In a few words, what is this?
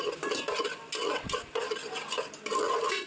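spatula stirring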